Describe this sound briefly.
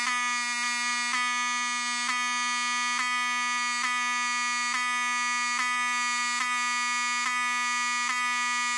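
Wheelock 7001T-24 fire alarm horn/strobe (Wheelock 34T horn) sounding a continuous loud horn tone.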